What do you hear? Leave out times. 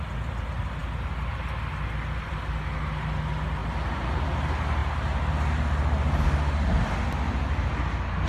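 A tram's engine running with a steady low drone.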